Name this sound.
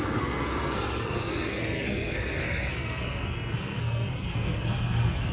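diesel engine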